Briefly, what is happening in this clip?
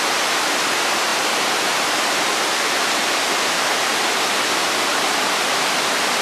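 Steady rushing of a tall mountain waterfall and the white water tumbling over the boulders of the stream below it, even and unbroken throughout.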